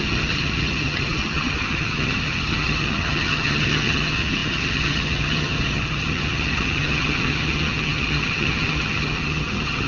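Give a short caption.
A swollen river running high through rapids: a steady rush of fast water.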